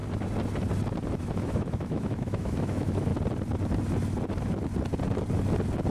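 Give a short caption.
Touring motorcycle riding at road speed: a low engine drone under steady wind buffeting the microphone.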